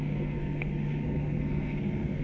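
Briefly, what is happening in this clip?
Airliner cabin noise while taxiing after landing: the jet engines and cabin air make a steady drone, with an even low hum. A few faint small clicks sound through it.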